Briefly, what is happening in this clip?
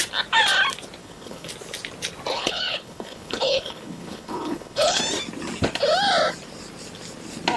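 Kittens a little over two weeks old mewing.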